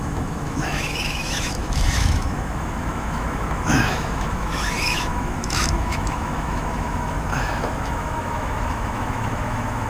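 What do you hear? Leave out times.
A steady low outboard-motor hum under the boat.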